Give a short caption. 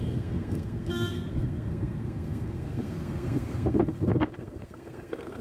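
Road and engine rumble from inside a moving car.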